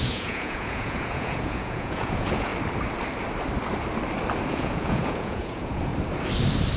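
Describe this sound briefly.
White-water river rapids rushing around a raft.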